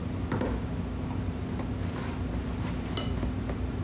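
Light clicks and taps of cheese slices being handled and laid over noodles in a plastic food container, one sharper click about half a second in. A steady low hum runs underneath.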